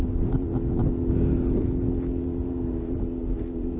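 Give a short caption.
Suzuki GSX-R sport motorcycle engine running at a steady cruising speed, its tone holding level, heard from the rider's own bike with low wind and road rumble on the microphone.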